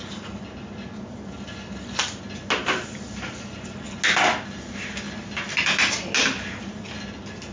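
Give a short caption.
Paper flexagon being folded and creased by hand on a wooden table: irregular crisp crackles, rustles and taps.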